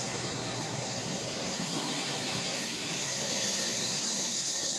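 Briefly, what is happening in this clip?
Lima OO gauge model of a BR Class 37 diesel locomotive running on a model railway: its small electric motor whirring and its wheels rattling over the rail joints.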